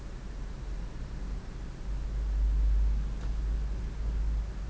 cologne, inside minoriten kirche, silence
inside the church in the afternoon - silence surrounded by the dense city traffic noise
social ambiences/ listen to the people - in & outdoor nearfield recordings
29 September, ~18:00